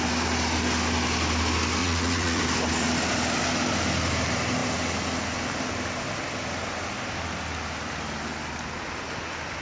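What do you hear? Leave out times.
Steady rush of water in a flooded street.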